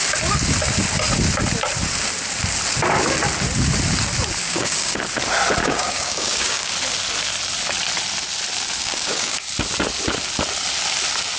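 Smash burger patties and freshly added diced onion sizzling on a Blackstone propane steel griddle: a steady hiss with scattered sharp clicks and pops.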